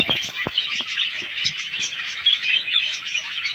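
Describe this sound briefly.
A flock of budgerigars chattering, a dense, unbroken warble of chirps.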